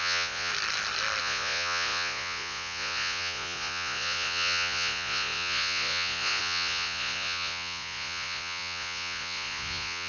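Electric toothbrush buzzing steadily as its head is run along a chrome grille strip coated in toothpaste, polishing the trim.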